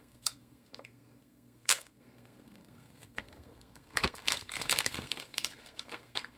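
Plastic shrink wrap being torn and peeled off an iPhone 12 Pro Max box: a few separate sharp crackles, then a dense run of crinkling from about three and a half seconds in.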